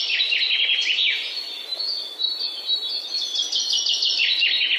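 Small birds chirping: a rapid, continuous string of short, high, downward-sliding chirps over a faint steady hiss.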